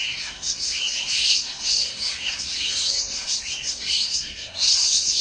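A mixed flock of budgerigars and cockatiels chattering together: a constant mass of overlapping chirps with short squawks mixed in.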